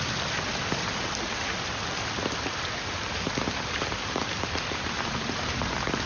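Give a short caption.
Heavy rain falling steadily, a dense hiss with many sharp ticks of close drops striking.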